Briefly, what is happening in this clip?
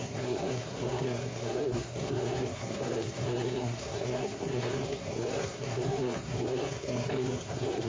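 Electrolux Turbo Flex LQ11 top-loading washing machine agitating: the agitator churns the laundry back and forth through the wash water.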